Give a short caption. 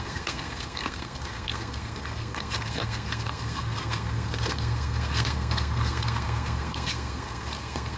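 Scattered sharp clicks and clinks of brass rifle cartridges on stripper clips and small cardboard ammunition boxes being handled.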